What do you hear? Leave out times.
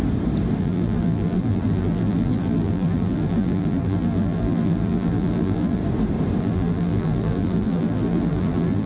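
Cabin noise of a Boeing 737-200 landing, heard by the window over the wing: a loud, steady rumble of its Pratt & Whitney JT8D engines and rushing air.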